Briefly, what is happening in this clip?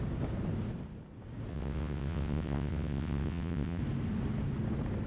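Bomber-class stock car engines running hard in a racing pack, heard through heavy wind buffeting on a hood-mounted camera microphone.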